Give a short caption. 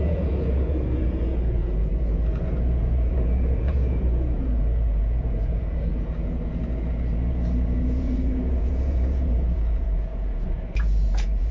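Scania P280 truck's biogas engine heard from inside the cab, pulling away and accelerating through the gears: a deep running note whose pitch climbs and falls with each shift.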